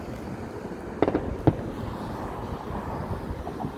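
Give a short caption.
Distant neighbourhood fireworks going off across the city: scattered bangs and crackles at irregular intervals.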